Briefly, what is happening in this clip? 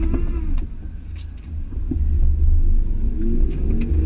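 Off-road vehicle engine rumbling as it drives a rough dirt trail.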